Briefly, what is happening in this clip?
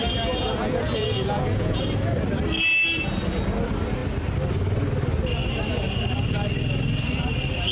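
Crowd voices over street traffic.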